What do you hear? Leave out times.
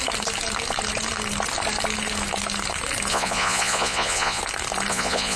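Small tabletop jug fountain: water trickling in a thin stream from a tipped jug into a pot and spilling over into the basin below. It makes a steady splashing trickle, dotted with many small drips.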